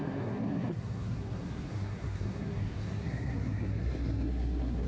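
Diesel bus traffic passing close. A Scania K410IB coach's engine and tyres rumble, then cut off abruptly about a second in. A city bus's diesel engine follows, rumbling louder as it approaches, with a steady hum in the second half.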